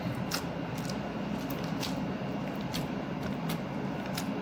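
Clear glitter slime packed with foam beads being kneaded and squeezed by hand, giving a faint wet working sound with a handful of sharp crackling clicks as the beads pop and shift.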